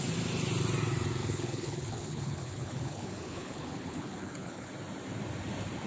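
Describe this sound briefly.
Street traffic.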